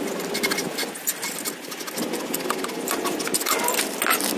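An Akrapovic exhaust pipe being handled and slid into place on the motorcycle, giving a few sharp metallic clicks in the second half, the loudest near the end.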